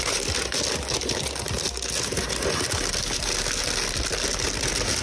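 Tissue paper crinkling steadily as a wrapped package is handled and unwrapped, a dense stream of small crackles.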